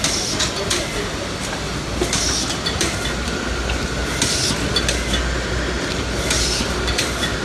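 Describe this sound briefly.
High-speed cotton bud making machine running.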